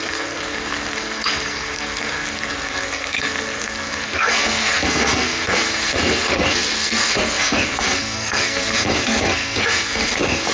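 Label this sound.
spatula stirring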